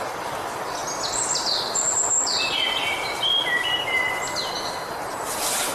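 Steady outdoor hiss, with a bird calling in short chirps and downward-sweeping whistles through the middle stretch.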